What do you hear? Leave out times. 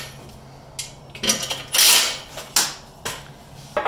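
Milwaukee Fuel cordless power tool driving the axle's mounting bolts into a press jig in short bursts, about seven in all, with pauses between them.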